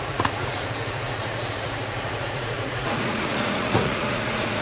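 Steady low hum and hiss with a few light clicks, the loudest about four seconds in, as hands handle the plastic drain fittings under the sink.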